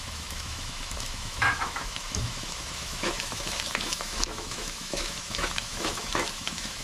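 Shallots and spice paste sizzling steadily in a clay pot, with freshly added diced raw mango, while a wooden spatula stirs and scrapes through them in repeated strokes from about one and a half seconds in.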